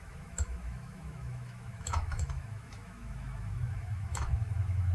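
A handful of light, separate computer clicks, about five spread over several seconds, over a low hum that grows louder in the second half.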